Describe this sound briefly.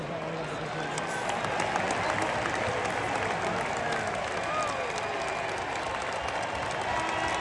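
Hockey arena crowd during play: a steady din of many voices, with applause and some cheering, and occasional sharp clicks.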